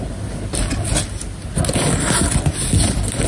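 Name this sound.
handling noise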